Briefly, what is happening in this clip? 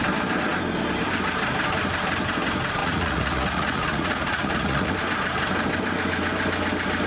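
Ford 2712E six-cylinder industrial diesel engine running steadily just after a first start following an impeller and fuel filter change.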